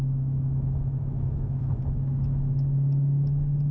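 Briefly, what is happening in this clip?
Car engine and road noise heard inside the cabin while driving.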